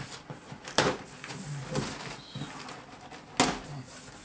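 Cardboard box flaps being pulled open and crumpled brown packing paper rustling, with two sharp snaps, about a second in and near the end.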